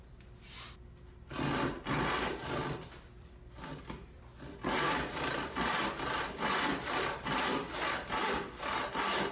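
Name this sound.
hand saw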